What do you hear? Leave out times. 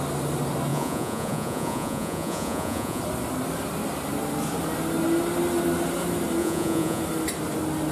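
Road traffic on a steep mountain road: several vehicle engines, trucks among them, running with revs rising and falling as they pass and climb, with cars and motorcycles going by and a few short sharp clicks.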